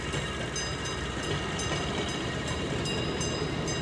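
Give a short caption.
A procession of railway motor cars and a hi-rail pickup truck running along the track: a steady, loud mix of small engines and steel wheels on the rails.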